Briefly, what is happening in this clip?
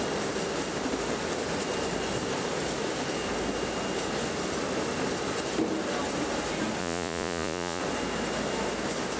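Steady mechanical din of a poultry dressing plant's processing line, the overhead shackle conveyor running with a constant rolling clatter and rumble.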